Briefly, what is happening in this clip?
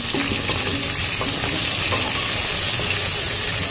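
Cauliflower florets sizzling loudly in hot oil in a kadai, with a few light scrapes of a metal spatula as the fried florets are scooped out.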